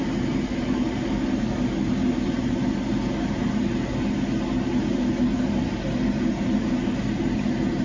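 An engine aboard the boat running steadily, a constant low drone with no change in speed.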